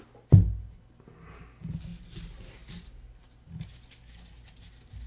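Trading cards handled on a tabletop: a thump on the table about half a second in, then cards sliding and rustling against each other, with a few light taps.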